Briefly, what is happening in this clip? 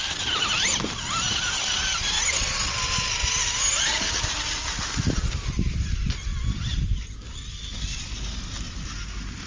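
Whine of a small RC crawler's drivetrain: the stock motor run through a Hobbywing 1080 ESC and the geartrain, its pitch rising and falling with the throttle as it crawls.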